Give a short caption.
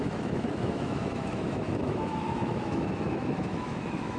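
Ten-car Korail 311000-series electric commuter train running past: steady wheel-and-rail noise that swells as it comes alongside and fades as it goes, with faint wheel squeal.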